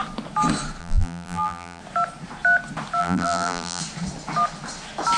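Phone keypad dialling tones: about a dozen short two-tone beeps at uneven intervals as a phone number is keyed in. One low thump comes about a second in.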